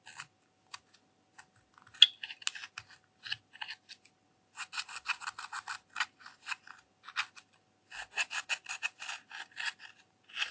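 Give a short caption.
Pressed eyeshadow being scraped and chipped out of its palette pans with a metal-tipped tool.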